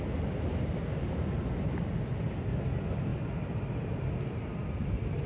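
City street ambience: a steady low rumble of road traffic and general urban noise.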